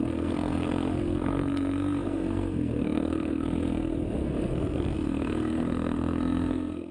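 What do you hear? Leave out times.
Off-road motorcycle engine running steadily at trail speed, heard from the rider's own bike, its pitch dipping and rising a few times with small throttle changes, over wind noise on the microphone.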